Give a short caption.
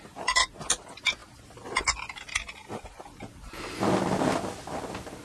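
Makeup brushes being set down one after another on a glazed ceramic plate, their handles and metal ferrules clinking against it in a series of short, sharp clinks.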